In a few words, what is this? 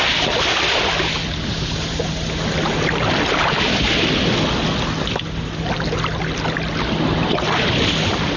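ocean waves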